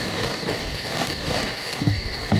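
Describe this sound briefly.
Steady, high-pitched chorus of calling frogs and insects. Over it come scattered sharp clicks.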